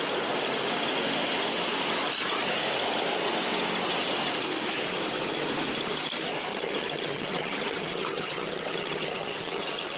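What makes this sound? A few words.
insects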